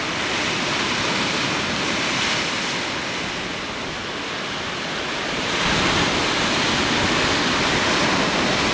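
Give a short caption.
Sea waves surging and washing against shore rocks, rising and falling in swells.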